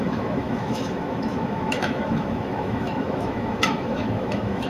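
A metal spoon clicks sharply against a plastic bowl a few times as rice is scraped out into a pan, over a steady background hiss.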